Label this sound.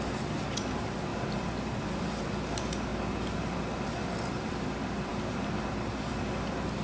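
tubing bender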